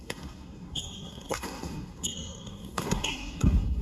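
Badminton rally on a wooden sports-hall court: sharp racket strikes on the shuttlecock about every second and a half, sneaker squeaks on the floor in between, and a heavy footfall thump near the end.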